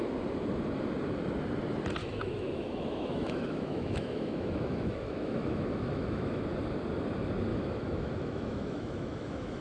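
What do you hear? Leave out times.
Steady rushing of water pouring into a concrete basin, a continuous loud roar.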